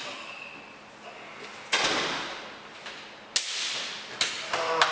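A door opening with a faint creak, then a loud hand-clasp slap about two seconds in and several sharp slaps on the back as two men hug, with excited voices starting near the end.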